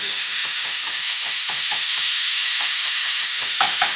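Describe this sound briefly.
Ground beef sizzling in a nonstick frying pan while a slotted spatula stirs and breaks it up, scraping and tapping against the pan.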